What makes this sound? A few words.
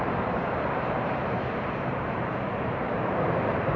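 jet airliner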